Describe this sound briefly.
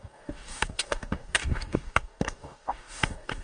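Hikers' footsteps on a rocky mountain trail.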